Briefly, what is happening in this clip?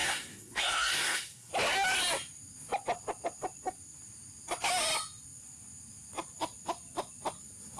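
Wild rooster calling.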